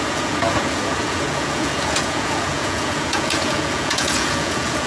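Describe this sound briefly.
A metal utensil stirring in a large stainless-steel pot of sautéing beef and aromatics.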